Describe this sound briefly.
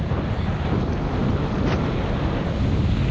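Wind buffeting the camera's microphone during a steady ski descent, a continuous low rush, with the skis hissing and scraping over groomed and chopped-up snow.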